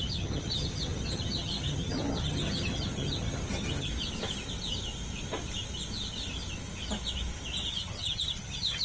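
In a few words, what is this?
bird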